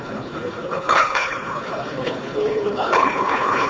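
Iron weight plates clinking as one is picked up and slid onto a barbell sleeve: two metal clanks, about a second in and about three seconds in, each leaving a short ringing tone.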